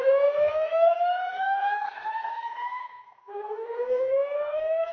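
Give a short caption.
Wheelock fire alarm speaker strobe sounding the slow whoop evacuation tone ahead of the voice message.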